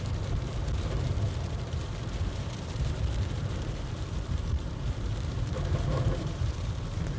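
Steady patter of rain and hail on a moving car, mixed with the rumble of tyres on a slushy, hail-covered road, heard from inside the cabin.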